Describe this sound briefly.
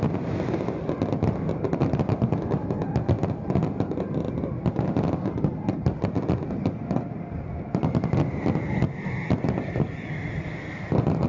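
Fireworks display at full barrage.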